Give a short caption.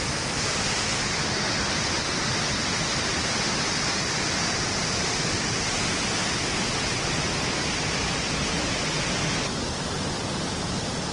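Floodwater in a flash-flooding wadi rushing and churning down the riverbed: a loud, steady rush of muddy water.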